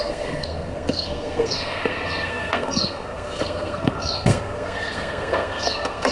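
Glass blender jar and lid being handled and set onto the base, giving a few light knocks, with birds chirping faintly in the background.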